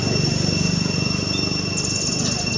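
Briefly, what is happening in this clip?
Insects droning steadily in two even high tones.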